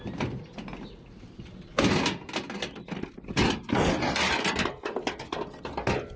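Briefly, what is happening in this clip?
A hand tool working a nut loose to get a junction box off a walk-in cooler evaporator's sheet-aluminum housing: irregular runs of quick metallic clicks and scrapes, with the thin aluminum panel rattling and knocking.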